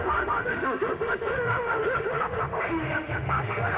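Crowd of football spectators chattering, shouting and laughing, many voices overlapping without pause.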